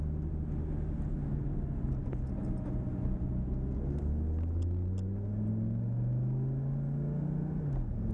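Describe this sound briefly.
Lamborghini Gallardo's V10 engine heard from inside the cabin, running steadily at low speed.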